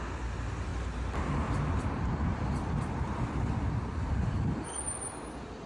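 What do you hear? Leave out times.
71-623 (KTM-23) low-floor trams running along street track: a steady rumble of wheels on rail and motor noise that swells as they pass.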